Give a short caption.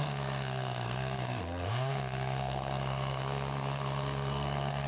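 Echo CS-5100 two-stroke chainsaw running at high revs while cutting through a tree trunk. Between long steady stretches, the engine note repeatedly dips and climbs again as the throttle is eased and squeezed.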